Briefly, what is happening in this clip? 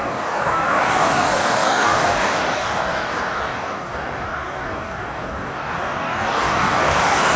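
Road traffic passing close by.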